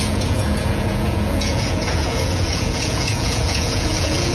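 Steady low mechanical rumble of a commercial kitchen's running equipment, with a faint steady hum over it.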